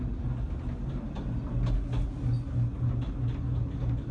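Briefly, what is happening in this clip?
Narrow-gauge railway carriage rolling along the track, heard from inside the coach: a steady low rumble with scattered clicks and knocks.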